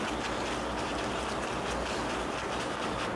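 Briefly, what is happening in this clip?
Soft kitchen handling sounds: a few light taps and rustles of parchment paper as a gloved hand works an Atka mackerel fillet on a cutting board, over a steady low background hum.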